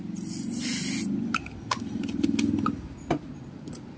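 Small handling noises at an amplifier circuit board: a brief hiss lasting about a second, then a few scattered light clicks and taps.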